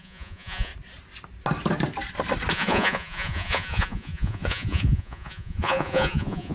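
Wooden boards being pulled from a snow-covered stack of scrap lumber: dry wood scraping and knocking against wood. The knocks start about one and a half seconds in and come in a quick run, with another clatter near the end.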